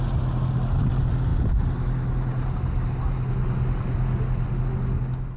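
Catamaran motoring with its engine running steadily, along with the rush of water along the hulls and wake. The sound fades out near the end.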